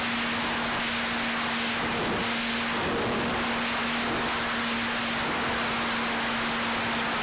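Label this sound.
aircraft engine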